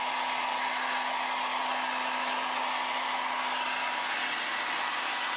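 T3 Featherweight Gold ionic hair dryer running: a steady rush of blown air with an even motor whine.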